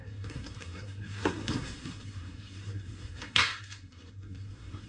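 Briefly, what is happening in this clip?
Squeaky dog toy squeezed over and over.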